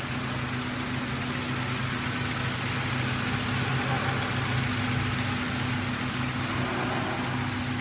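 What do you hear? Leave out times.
Brush sanding machine running: its electric motors hum steadily under the hiss of the spinning abrasive brush wheels sanding a wooden strip fed through on rollers.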